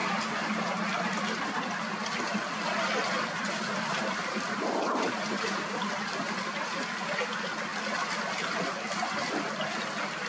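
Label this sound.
ambient noise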